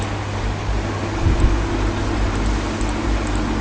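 Steady background hiss with a constant low hum, the room noise of a desk microphone, with a brief low bump about one and a half seconds in.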